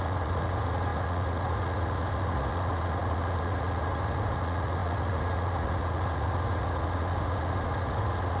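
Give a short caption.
A Farmall Cub tractor's four-cylinder flathead engine running steadily, a low, even drone.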